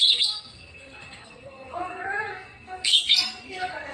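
Lovebird giving short, shrill chirps in two quick bursts, one just after the start and one about three seconds in.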